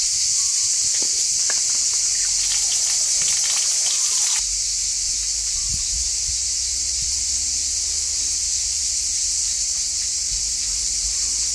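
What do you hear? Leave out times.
Steady, loud chorus of summer insects.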